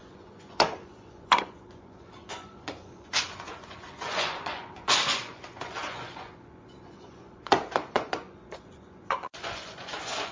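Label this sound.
cooking spray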